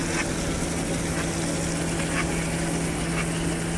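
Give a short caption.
Seasoned chicken pieces frying in a skillet: a steady sizzling hiss over a low hum.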